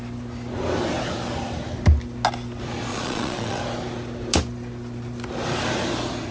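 Desk drawers sliding on their runners and knocking shut: a rubbing slide about a second in ends in a low thud, further sharp knocks follow, and a second slide comes near the end. A steady low hum runs underneath.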